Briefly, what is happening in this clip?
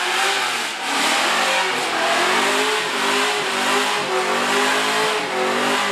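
Ford Mustang doing a burnout: the engine is revved hard while the rear tyres spin and smoke.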